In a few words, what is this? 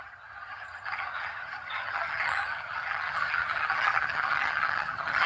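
animal chorus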